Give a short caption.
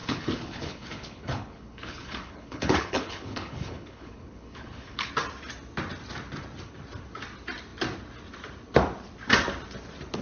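Items being packed into a cardboard box: irregular knocks, taps and rustles as things are set down and shifted inside it.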